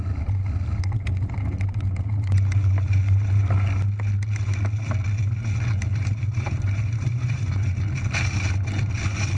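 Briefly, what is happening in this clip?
Steady wind rumble on the camera's microphone and fat tyres rolling over a dirt track as a fatbike rides downhill.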